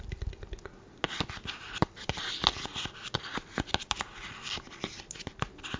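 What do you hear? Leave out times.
Fingertips tapping and scratching on vinyl Funko Pop figures held close to the microphone: a quick, uneven run of small clicks and scrapes.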